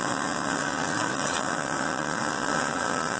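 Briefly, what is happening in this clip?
Kubota B2650 compact tractor's three-cylinder diesel engine running steadily, heard from the operator's seat while the front loader carries log rounds.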